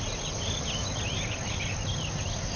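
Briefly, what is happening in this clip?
Crickets chirring steadily in the night air.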